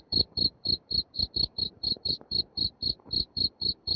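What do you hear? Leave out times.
Field cricket calling.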